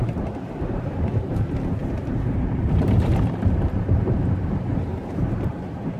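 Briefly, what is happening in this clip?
Car road and wind noise while driving: a steady, loud, low rumble from tyres and airflow.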